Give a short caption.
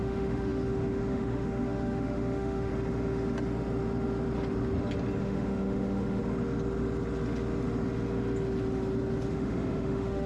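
Mini excavator's diesel engine running steadily under the operator, with a steady tone over it while the boom and bucket are worked.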